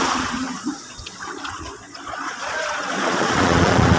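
Surf washing up the beach: a rushing wash of waves that fades about halfway through and swells again near the end.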